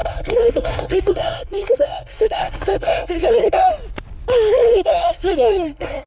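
A person panting hard in short voiced gasps, several a second, that break off suddenly near the end; the breathing of someone worn out and tired.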